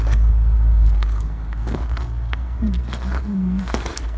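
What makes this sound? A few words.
footsteps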